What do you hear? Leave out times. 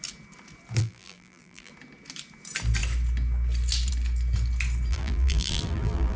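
Light metallic clicks and ticks of thin safety wire and safety-wire pliers being worked against a steel brake drum and rotor.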